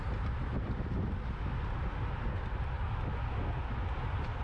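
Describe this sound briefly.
Steady wind rushing over the microphone of a camera carried by a racing cyclist at speed, buffeting hardest in the low end, with road and tyre noise underneath.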